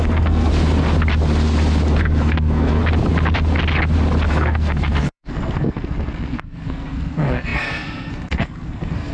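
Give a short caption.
Small inflatable boat's outboard motor running steadily under way.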